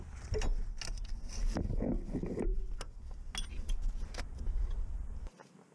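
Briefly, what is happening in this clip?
Hand tools working a bolt on a Ford Focus gearbox bellhousing: a socket on a long extension bar fitted and turned, with irregular metal clinks, clicks and scraping.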